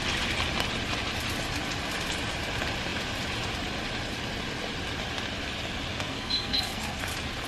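Chicken frying in a pan with a steady, even sizzle; the chicken is cooking hot enough to burn on one side.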